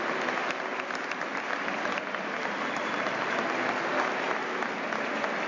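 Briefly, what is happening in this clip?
Football stadium crowd applauding steadily, many hands clapping at once.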